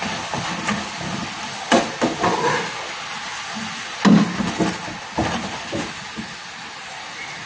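Metal spoon knocking and scraping against a non-stick frying pan while a chapati is turned and pressed in it: a few sharp clicks, the loudest a little past four seconds in.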